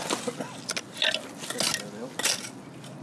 Cloghcarrigeen East, Co. Tipperary, Ireland - Richard Digging
Sounding Lines
by artists Claire Halpin and Maree Hensey
31 March, 11:01